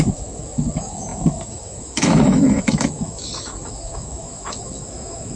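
Steady high insect trill, typical of crickets, with several sharp knocks and a brief rustling burst about one and a half seconds in.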